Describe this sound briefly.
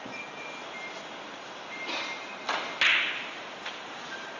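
Carom billiard shot.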